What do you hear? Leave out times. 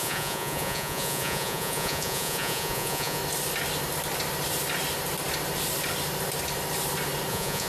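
NF-80 plastic tube filling and sealing machine running.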